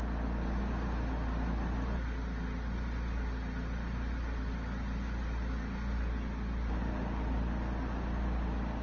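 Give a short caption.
A steady low mechanical hum over a deep rumble.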